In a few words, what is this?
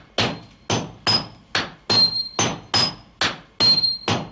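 hammer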